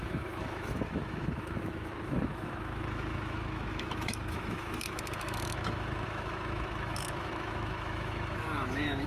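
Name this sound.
tractor engine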